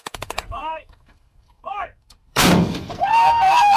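A rapid burst of rifle fire, a dozen or so shots in about half a second. About two and a half seconds in comes a much louder deep boom from a towed howitzer firing, followed by a held tone that begins to fall.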